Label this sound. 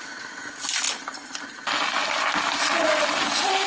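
boiling soup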